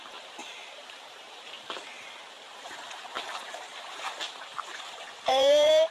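Water splashing and sloshing around the legs of someone wading through a shallow creek. Near the end, a loud, high-pitched voice calls out twice in long, held cries.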